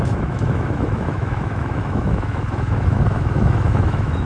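Steady engine rumble and wind buffeting the microphone from a vehicle moving along a road.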